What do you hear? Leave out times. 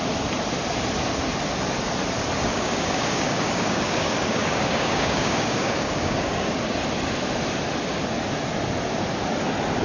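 Ocean surf breaking and washing up a sandy beach: a steady, even rush of wave noise.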